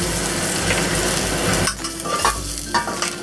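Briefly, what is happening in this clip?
Minced garlic sizzling in hot oil in a wok over medium-high heat.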